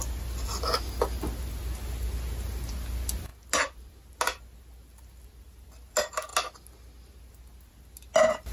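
Metal kitchen tongs clicking and knocking against a frying pan while meatballs in tomato sauce are scooped from it onto spaghetti in a glass dish. A handful of short, sharp clicks are heard, the loudest about eight and a half seconds in, over faint background hiss.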